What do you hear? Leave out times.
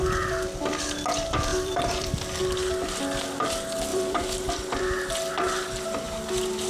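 Coconut pieces frying in hot coconut oil in a non-stick pan, sizzling steadily while a wooden spatula stirs them, with several sharp knocks of the spatula against the pan.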